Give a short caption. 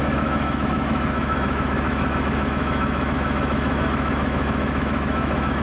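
Armoured tracked military vehicle's engine idling, a steady low hum that holds even throughout.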